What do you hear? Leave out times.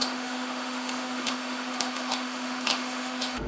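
A spoon stirring thick cornstarch-and-water oobleck in a glass bowl, giving a few faint clicks against the bowl, over a steady hum.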